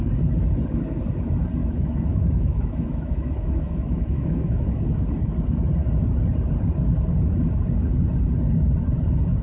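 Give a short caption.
A car driving steadily through a rough rock tunnel: a continuous low rumble of engine and tyres on the road surface, with no change in speed.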